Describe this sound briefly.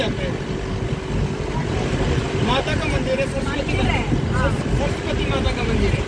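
Engine and road rumble of a vehicle moving through a busy street, with a steady hum throughout and indistinct voices in the background.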